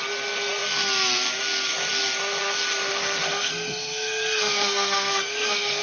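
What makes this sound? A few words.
die grinder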